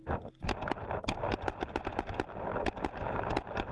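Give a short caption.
Paintball markers firing rapidly.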